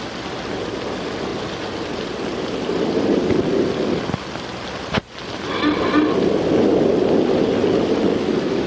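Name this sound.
car horn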